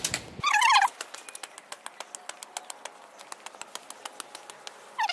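A bird gives a loud, wavering shrill call about half a second in and a shorter falling one near the end, over many light taps of footsteps on concrete steps.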